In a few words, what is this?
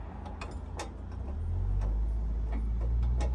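jack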